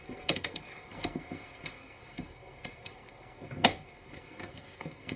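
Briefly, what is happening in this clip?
Scattered light clicks and taps of a stand mixer's wire whisk and stainless steel bowl being handled.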